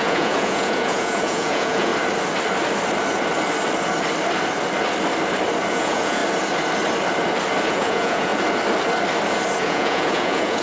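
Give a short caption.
Hankyu electric commuter train passing at close range: a steady loud rumble of wheels on rail with clatter over the rail joints, and several brief high wheel squeals.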